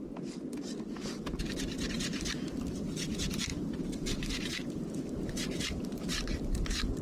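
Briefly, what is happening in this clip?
Knife whittling a wooden stick.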